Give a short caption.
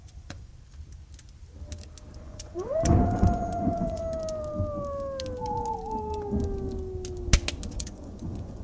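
Wolves howling in a night ambience: long howls that rise quickly and slide slowly down in pitch, coming in three waves, often two voices together. Short higher calls come in between, over a low rumble and scattered clicks.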